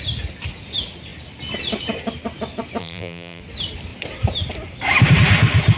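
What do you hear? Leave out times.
Birds chirping, short falling calls repeated over and over.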